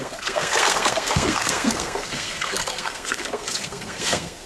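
Water splashing and sloshing against the side of a boat, with a few irregular knocks, as a large wels catfish is gripped and unhooked at the gunwale.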